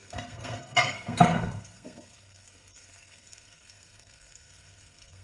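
Two sharp clinks of kitchenware about a second in, ringing briefly, then a faint steady sizzle from the pan of zucchini and cherry tomatoes.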